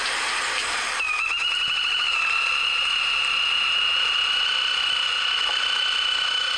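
Spillmann's tapaculo (Scytalopus spillmanni) giving a long trill that starts about half a second in, rises slightly at first and then holds steady at one high pitch, over a steady hiss.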